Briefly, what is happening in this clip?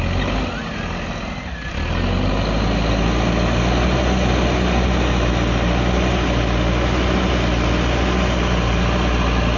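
JCB backhoe loader's diesel engine working under load as the loader bucket pushes soil.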